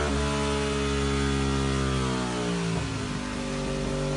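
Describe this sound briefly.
Ducati Panigale V-twin engine through a Termignoni exhaust under full throttle on a dyno, revving hard up through the gears. Its pitch climbs and breaks with a sharp crack at each of three upshifts.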